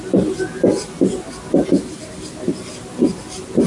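Dry-erase marker writing on a whiteboard: about eight short, faint strokes as a word is written out.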